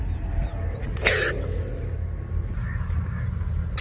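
Cobra hissing in two short, sharp bursts, one about a second in and a louder one at the very end as the mongoose lunges at it.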